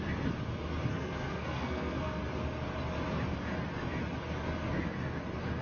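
Steady wind and road noise from a vehicle travelling at motorway speed in a strong crosswind, with a low engine drone underneath.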